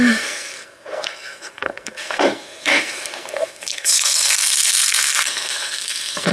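A few sharp cracks and knocks, then food starts sizzling in a non-stick frying pan on a portable gas camp stove about three and a half seconds in. The sizzle is loudest at first, then settles to a steady frying hiss.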